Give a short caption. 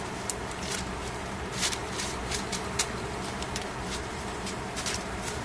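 Tongs clicking and tapping against a foil-lined grill tray as raw fish pieces are moved and arranged.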